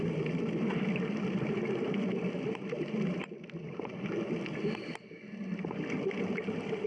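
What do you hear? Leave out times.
Underwater scuba sound.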